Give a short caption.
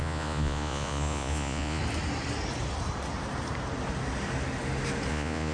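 Street traffic noise: the steady low hum of a motor vehicle engine running close by, over the general rumble of road traffic.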